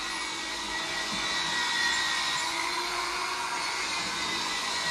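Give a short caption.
Steady whir of an electric motor moving air, like a blower or vacuum, starting suddenly and running without a pause.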